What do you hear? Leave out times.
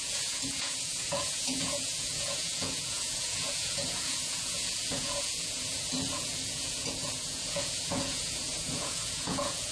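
Chopped vegetables sizzling in hot oil in a wok, stirred with a metal wok ladle that scrapes and knocks against the pan, with a few sharper knocks now and then.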